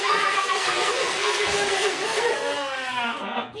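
A small child's long, loud yell, wavering in pitch, which breaks off about three and a half seconds in.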